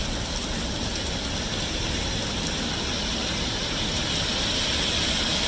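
Steady city street traffic noise, a continuous hiss and rumble that grows slightly louder toward the end.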